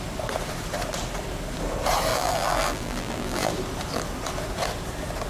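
Leather lace being pulled through a punched hole in leather for a whip stitch: one rasping pull lasting under a second about midway, with a few light clicks of handling before and after.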